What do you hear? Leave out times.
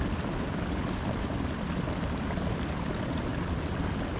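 Steady rushing water, an even, unbroken flow.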